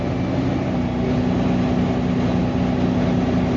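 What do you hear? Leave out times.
Mercedes-Benz O345 Türk city bus's diesel engine running steadily, a constant hum with only slight shifts in pitch.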